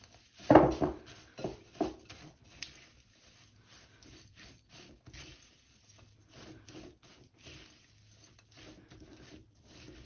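A spatula stirring a stiff mix of rolled oats and peanut butter in a glass mixing bowl: irregular soft scraping and rustling strokes, with a loud knock about half a second in and two lighter ones soon after.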